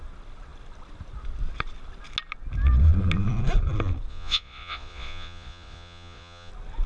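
River water rushing and splashing close to an action camera held low over the water from a canoe, with a loud rumbling splash about two and a half seconds in. Scattered sharp knocks are heard throughout.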